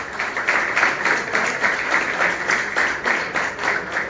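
A roomful of people clapping in unison in a steady rhythm, about four claps a second.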